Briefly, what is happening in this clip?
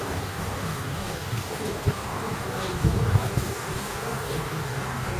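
Steady low insect buzzing.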